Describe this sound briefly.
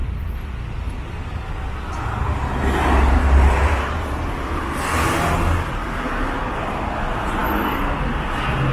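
City street traffic.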